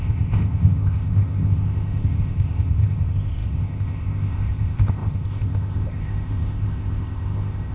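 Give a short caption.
Wind rushing over an action camera's microphone as a road bike races along at about 40 km/h, a loud steady low rumble mixed with tyre noise on the path.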